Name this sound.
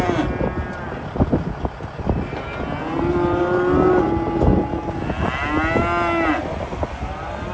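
cattle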